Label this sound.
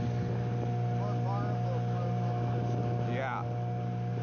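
boat engine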